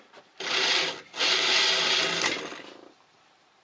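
A wooden dowel pushed along a clamped chisel blade in a jig, the edge scraping a groove down its length. There are two strokes, a short one about half a second in and a longer one of nearly two seconds, before the sound dies away.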